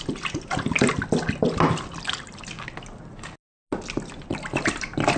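Water poured from a large plastic bottle into a stainless steel stockpot, splashing in irregular spurts onto the chicken and herbs inside. The sound cuts out completely for a moment just after three and a half seconds in.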